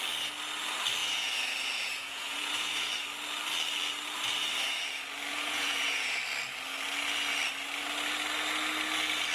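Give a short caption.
Angle grinder with a sanding disc on a backing pad, grinding the steel of a multitool hatchet and throwing sparks. The motor runs steadily, its pitch dipping and rising as the disc is pressed on and eased off, under a continuous harsh scratch of abrasive on metal.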